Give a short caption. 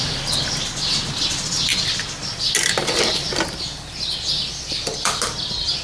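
Eggs tapped against the rim of a china bowl and cracked open.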